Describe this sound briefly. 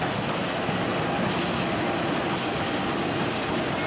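Pair of diesel locomotives, a CC 206 and a CC 201, passing close by with engines running.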